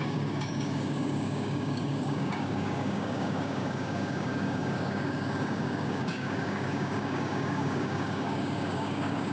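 Truck-mounted borewell drilling rig's diesel engine and air compressor running steadily, a loud, even rumble with a hiss over it.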